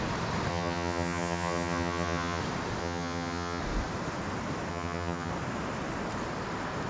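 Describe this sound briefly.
Shallow ocean surf washing in and out around wading legs, a steady rush of broken waves and foam.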